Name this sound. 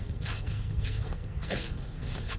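broom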